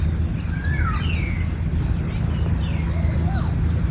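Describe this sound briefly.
Birds calling over a steady low background rumble.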